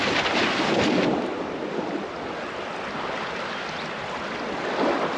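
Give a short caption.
Toyota LandCruiser 300 Series driving through muddy puddles, water splashing up under its tyres.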